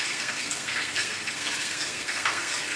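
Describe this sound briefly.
Steady rain falling on leafy plants: an even hiss with many small drop hits ticking through it.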